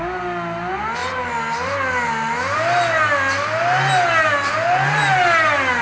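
Volkswagen Golf Rallye engine fitted with an Eaton supercharger, revved up and down from idle about once a second. The revs climb a little higher with each blip, then drop back toward idle near the end.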